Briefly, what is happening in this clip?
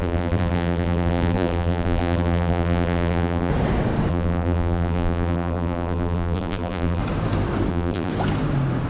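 Steady rumble of road traffic passing close by, with a few sharp clinks of kitchen utensils.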